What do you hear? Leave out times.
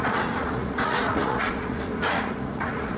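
Four-day-old puppies nursing close up.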